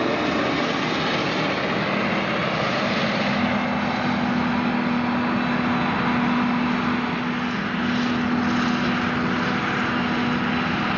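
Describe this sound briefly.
Claas Jaguar 970 self-propelled forage harvester chopping grass at work: a loud, steady engine drone mixed with the noise of the tractor pulling the trailer alongside.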